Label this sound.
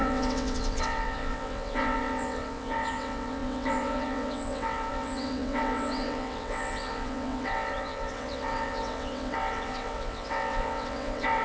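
church bell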